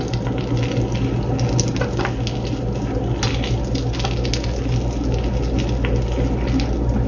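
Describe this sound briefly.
Butter sizzling faintly in a skillet under a sandwich that is toasting on its first side, with scattered small pops and crackles.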